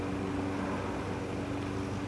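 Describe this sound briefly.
A steady engine drone holding one pitch throughout.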